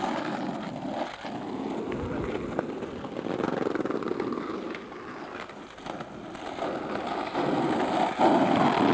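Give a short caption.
Skateboard wheels rolling on an asphalt road, the noise rising and falling as the board speeds up and slows, with a few sharp clicks along the way. It is heard off a worn, crackly VHS tape.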